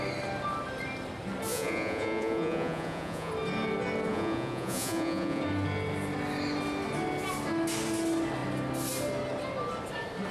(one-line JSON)
{"title": "West Quay, Southampton, UK - 045 Shoppers, piano, M&S security alarm", "date": "2017-02-14 13:30:00", "latitude": "50.90", "longitude": "-1.41", "altitude": "16", "timezone": "GMT+1"}